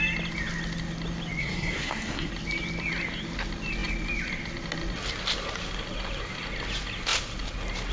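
Birds chirping in short, bending calls, over a low steady hum that stops about halfway through. A few sharp clicks or taps are scattered through it, the loudest near the end.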